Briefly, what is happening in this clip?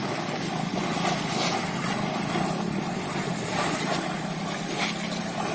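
Water splashing and sloshing as several people wade through shallow floodwater and plunge bamboo fish traps (polo) into it, under a steady low rumble.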